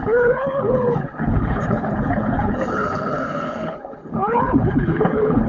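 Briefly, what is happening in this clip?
Underwater recording of a diver breathing out.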